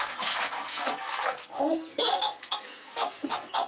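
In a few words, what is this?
bath water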